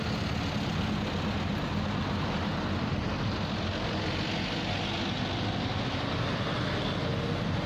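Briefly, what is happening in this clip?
Steady mechanical din of vehicle engines running in the street.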